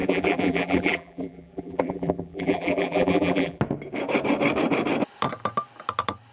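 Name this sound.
angle grinder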